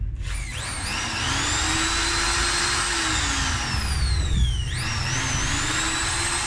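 Total 850 W corded impact drill run free with an empty chuck during a test. Its motor spins up with a rising whine about half a second in, holds at full speed, and then winds down when the trigger is let go. It is triggered again about four and a half seconds in and spins back up to full speed.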